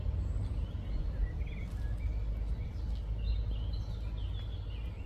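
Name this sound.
bird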